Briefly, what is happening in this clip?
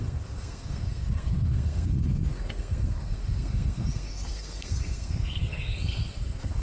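Footsteps on a driveway with low rumble from the handheld camera as it is carried along, over a steady high insect buzz.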